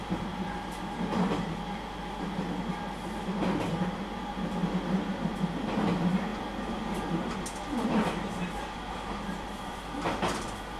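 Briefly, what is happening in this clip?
Aoimori Railway 701-series two-car electric train running between stations, heard from the conductor's position inside the train. A steady running noise with a few constant tones.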